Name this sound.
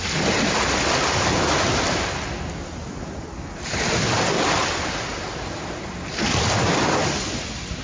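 ocean waves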